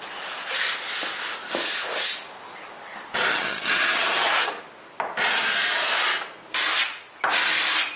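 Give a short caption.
Rough, repeated hand-tool strokes scraping across hardwood, alternating with a Ryobi random orbital sander running on a wooden tabletop to strip the old finish.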